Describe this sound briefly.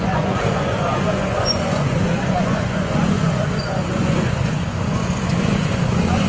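People chatting over the steady, low running of several motorcycle engines, the bikes crawling forward at walking pace.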